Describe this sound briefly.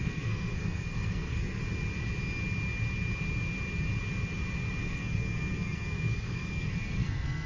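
Steady drone of a parked business jet with its power and systems running, heard in the Gulfstream 450 cockpit: a low rumble under a constant high whine.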